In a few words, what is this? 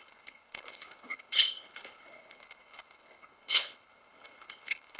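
ferro rod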